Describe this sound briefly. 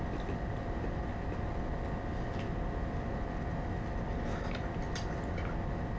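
Steady hum and hiss of room noise, with a few light clicks and crinkles as dishes and food packaging are handled.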